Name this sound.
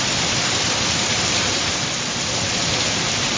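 rain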